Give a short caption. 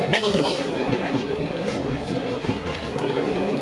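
Derby Lightweight diesel railcar running, heard from its rear cab, with a passing train's coaches going by on the next track and a clatter of wheels over rail joints.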